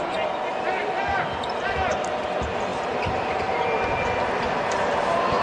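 Basketball court sounds in an arena: a ball bouncing on the hardwood and a few short sneaker squeaks about a half and one and a half seconds in, over a steady background hum.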